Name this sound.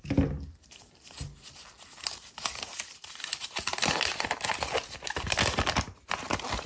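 paper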